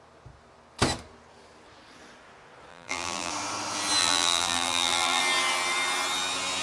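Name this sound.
table saw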